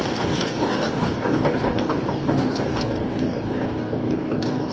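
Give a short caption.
An electric wood chipper fed by a slat conveyor runs under load, with a dense grinding noise as it chews sawmill slab offcuts into chips, over a steady machine hum.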